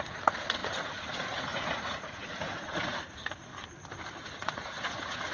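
Water hyacinth leaves and stems rustling and crackling as a hand pushes in among them and pulls up stalks, with several sharp snaps or clicks.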